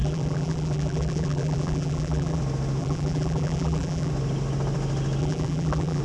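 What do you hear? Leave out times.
Helicopter running, heard from inside the cabin: a loud, unbroken drone with one strong low hum and a steady rumble beneath it.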